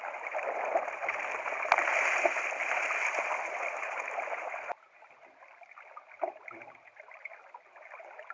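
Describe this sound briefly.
Water rushing and splashing along a Laser dinghy's hull, heard from a camera on the foredeck, with scattered small knocks.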